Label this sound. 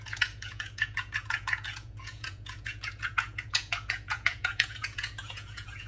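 egg whisking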